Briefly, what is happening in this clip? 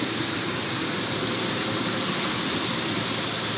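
N gauge model train running on the layout.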